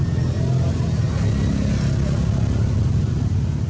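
Steady low motor rumble, even in level throughout.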